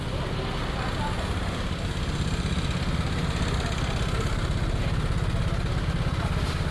健康黃昏市場, South Dist., Taichung City - Preparing for business
Preparing for business before the market